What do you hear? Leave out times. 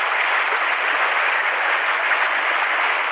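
Shallow mountain stream running over rocks.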